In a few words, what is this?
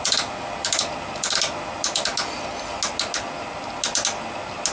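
micrometer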